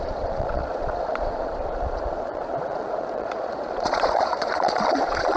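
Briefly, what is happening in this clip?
River water lapping and gurgling close by, with a hooked fish splashing and thrashing at the surface.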